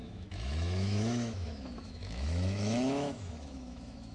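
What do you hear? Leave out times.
Formula Offroad buggy's engine revving hard and dropping back over and over as it climbs a steep, loose dirt hill.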